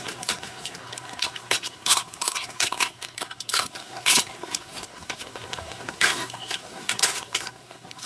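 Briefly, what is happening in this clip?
Irregular sharp crackles and pops from the wood cooking fire under the boiling pot.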